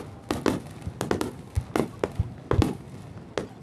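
Aerial fireworks bursting: a quick, uneven run of about a dozen sharp bangs, some carrying a deep boom, each dying away briefly.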